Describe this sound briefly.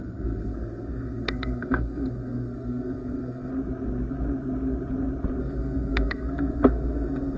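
Wind rushing over the microphone of a fast-moving camera, with a rolling rumble and scattered knocks and rattles from the mount as it travels along a path.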